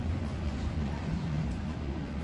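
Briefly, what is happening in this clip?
A city bus in motion, heard from inside the passenger cabin: a steady rumble of engine and road noise.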